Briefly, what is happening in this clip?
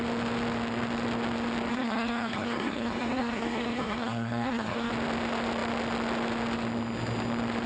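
Wind rushing over an FPV model aeroplane as it glides.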